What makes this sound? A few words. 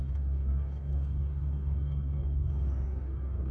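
car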